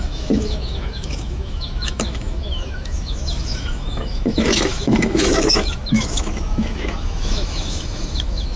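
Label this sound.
pruning shears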